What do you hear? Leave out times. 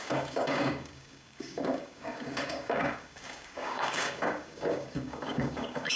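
Wooden bar clamps being tightened around a glued wooden box: irregular knocks, clicks and a few short squeaks from the turning clamp screws and shifting boards.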